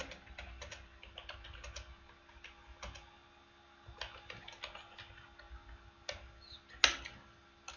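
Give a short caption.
Typing on a computer keyboard: irregular keystrokes.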